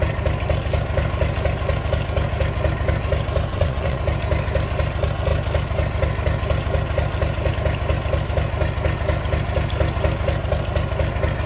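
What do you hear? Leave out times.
Yamaha DY37 marine diesel engine idling steadily at about 500 rpm, with a rapid, even pulse, and water splashing from the hull outlet into the sea.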